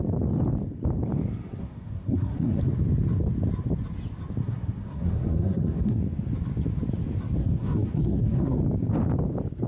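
Irregular clunks and knocks from an OMC outboard's lower engine mount as the bolts through it are rocked back and forth by hand, over a low rumble. The worn rubber mount lets the bracket move with far too much slop.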